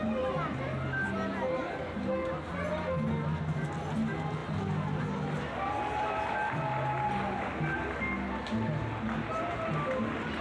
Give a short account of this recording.
summer party in the garden of Nachbarschaftshaus (neighbourhood house), people of all ages from the neighbourhood gather here, the building also hosts a kindergarden. (tech: Sony PCM D50 + Primo EM172)